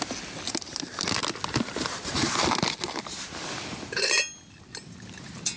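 Gas camping stove burning under a metal pot of water at a rolling boil, with scattered clinks of metal being handled. About four seconds in there is a loud metallic clink with a short ring, and the burner's hiss cuts off suddenly as the stove is shut off.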